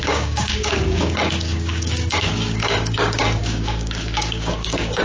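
Mustard seeds popping and sizzling in hot oil in a small pan, with dried red chillies and curry leaves, while a metal spoon stirs and clinks against the pan. There are many irregular sharp pops and clicks.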